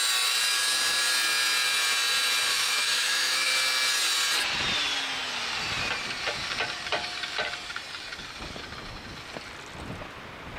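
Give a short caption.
Electric hand drill boring through a steel plate, guided by a clamped bearing's mounting hole.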